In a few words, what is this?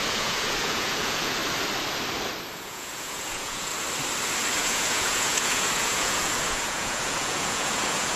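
river flood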